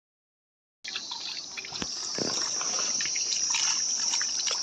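Silence for about a second, then water from a garden hose trickling and splashing over a concrete grave slab as a hand rubs the stone, with a few light knocks. A steady high chirring of insects runs underneath.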